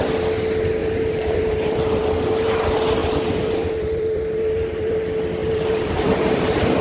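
Small sea waves breaking and washing up a sandy beach, the surf swelling about three times, over a steady hum.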